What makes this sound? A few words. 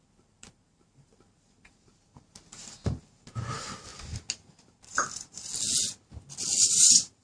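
brush scrubbing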